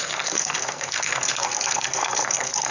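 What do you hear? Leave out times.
Hydrogen peroxide poured from a measuring jug through a plastic funnel into an empty plastic bottle, splashing as the bottle fills.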